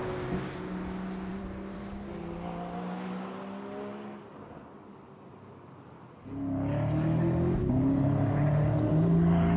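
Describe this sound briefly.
Porsche Cayman GT4's naturally aspirated flat-six accelerating hard in several drive-bys, its revs climbing repeatedly and dropping back at each gearshift.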